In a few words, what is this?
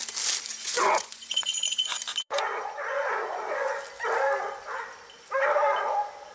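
hound pack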